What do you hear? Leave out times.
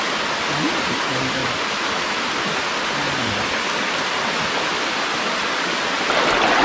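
Shallow stream running steadily over rock slabs.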